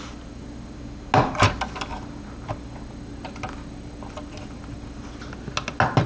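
Hard plastic LEGO pieces pressed and snapped onto a model by hand: two sharp clicks about a second in, scattered light ticks, then a quick run of clicks near the end.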